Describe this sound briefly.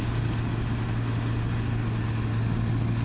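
Honda CB650R's inline-four engine pulling under way, with road and wind noise.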